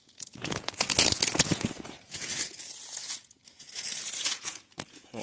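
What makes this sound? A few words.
plastic wrap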